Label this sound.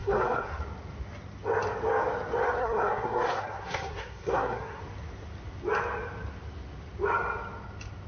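dog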